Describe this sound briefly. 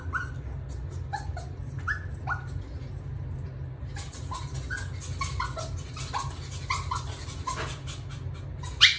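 Pomeranian puppy whining and yipping in short high cries while scrabbling at its wire playpen.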